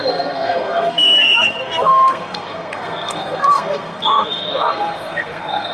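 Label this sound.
wrestling shoes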